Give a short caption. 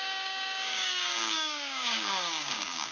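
Handheld rotary tool with a cut-off disc cutting through a printed circuit board: the motor whine sags in pitch each time the disc bites into the board and climbs back between cuts, over a gritty cutting hiss.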